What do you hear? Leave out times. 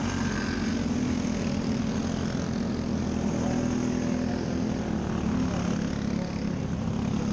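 Engines of small winged micro sprint race cars running at racing speed, a loud steady drone that carries on without a break.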